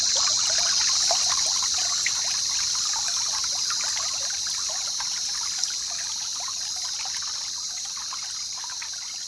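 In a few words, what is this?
water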